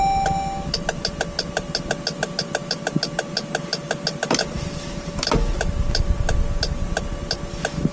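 Jeep Grand Cherokee turn-signal clicker hyperflashing: rapid even ticking, about six clicks a second. It is the sign that the LED bulb in the rear tail light draws too little current, so the car reads it as a burned-out bulb. A single warning chime about a second long sounds right at the start, and two louder knocks come around four and a half and five and a half seconds in.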